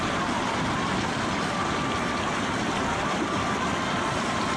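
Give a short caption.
Shallow river running over stones and gravel: a steady rush of flowing water.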